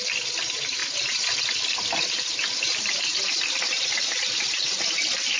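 Steady sizzling and crackling of ghee and oil heating in a pot on the stove.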